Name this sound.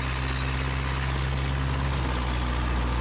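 cart engine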